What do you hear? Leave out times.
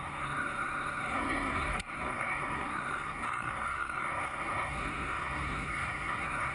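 Dirt bike engine running under way, the revs rising and falling with the throttle.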